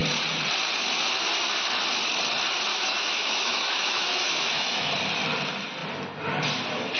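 Corded electric drill running steadily at full speed as a screw is driven through a PVC wall panel into the wall. It stops briefly about six seconds in and starts up again.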